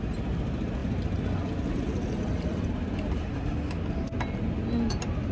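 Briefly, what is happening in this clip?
Steady rumble of road traffic.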